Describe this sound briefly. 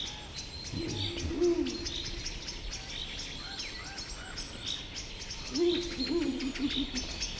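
Ural owl hooting.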